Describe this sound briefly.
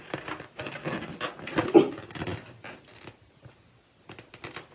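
Latex balloon being knotted by hand: irregular squeaks and rubs of stretched rubber under the fingers.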